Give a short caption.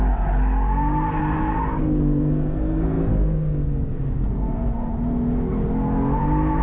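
BMW F83 M4's twin-turbo straight-six running hard on track, its pitch rising and falling with throttle and gear changes. Tyres squeal in about three spells as the car slides through corners.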